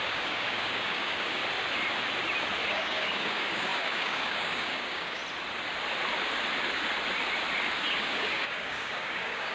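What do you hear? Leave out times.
Small forest waterfall: a steady rush of water falling and running over rocks.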